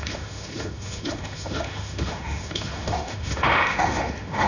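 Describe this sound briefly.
German Shorthaired Pointer licking a frozen treat in a stainless steel bowl: a run of quick wet laps and small tongue clicks against the metal.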